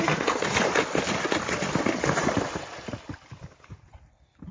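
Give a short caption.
Horse's hoofbeats on turf.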